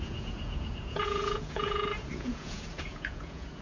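Ringback tone of an outgoing mobile phone call, heard through the phone's speaker: a double ring of two short beeps about a second in, while the call rings at the other end unanswered.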